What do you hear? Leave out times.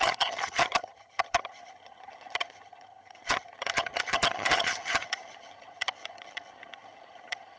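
Camera mounted on a flying stunt kite rattling and knocking against the kite's frame, in clusters of sharp clicks and crackles over a steady wash of wind noise.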